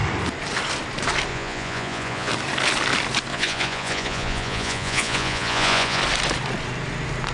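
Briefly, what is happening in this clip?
Kohlrabi plants being pulled out of damp soil and handled: leaves rustling and roots tearing in a run of crackles and snaps.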